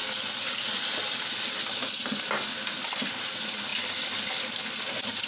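Kitchen tap running steadily as long green peppers are rinsed by hand in a plastic colander in a steel sink, water splashing over them, with one sharp knock about two and a half seconds in.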